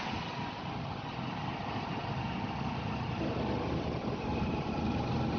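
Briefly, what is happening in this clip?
A vehicle travelling along a road, heard from on board.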